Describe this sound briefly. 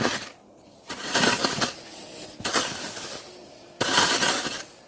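Snow shovel scraping into and scooping packed snow.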